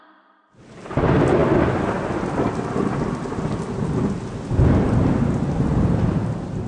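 Thunderstorm: steady rain with a roll of thunder starting about half a second in and a second, louder roll about four and a half seconds in, fading out near the end.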